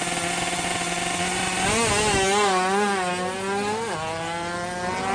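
Two-stroke engine of a 116 cc Yamaha F1ZR drag bike, held at high revs on the start line, then launching about two seconds in and accelerating away. Its pitch wavers on the launch and dips sharply at gear changes about four seconds in and again near the end.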